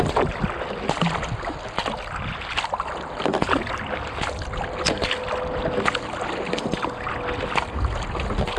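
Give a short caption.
Water rushing and splashing along the hull of a kayak under way, picked up close to the deck, full of small crackling drips and splashes.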